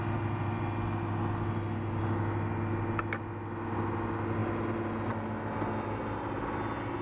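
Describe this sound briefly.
A 2006 Dodge Charger's 3.5-litre high-output V6 idling steadily.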